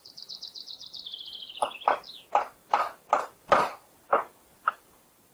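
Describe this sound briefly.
Hammer driving nails into wooden boards.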